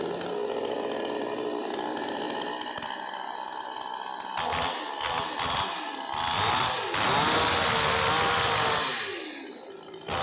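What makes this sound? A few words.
chainsaw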